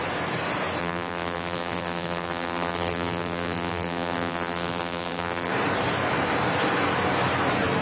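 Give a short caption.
Gas heating torch burning with a steady hiss as its flame is played over an aluminum bar to heat it.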